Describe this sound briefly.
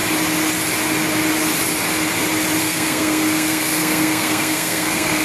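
Round silage baler-wrapper machine running steadily, a continuous mechanical hum with one constant tone.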